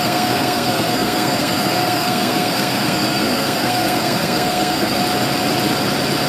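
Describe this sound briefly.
Steady noise of a Boeing 787-9's jet engines and rushing air heard inside the cabin, with a faint steady hum that drops out now and then.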